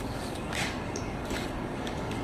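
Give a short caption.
Toy packaging being handled and opened by hand.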